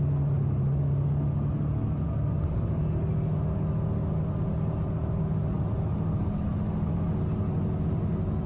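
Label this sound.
bus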